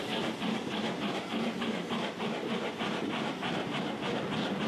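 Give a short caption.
LMS Black 5 steam locomotive No. 44871, a two-cylinder 4-6-0, working hard with a train: a regular exhaust beat that quickens as it gathers speed.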